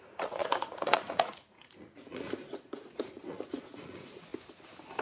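Wooden screw clamps being turned tight on a violin body as its plate is glued to the ribs: a string of small wooden clicks and knocks, sharper ones in the first second or so, then a quick run of small clicks as the threaded spindles are screwed down.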